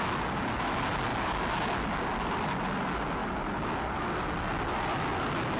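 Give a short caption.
Military jet flying overhead: loud, steady jet engine noise with a low rumble, its higher rushing part slowly easing as the jet draws away.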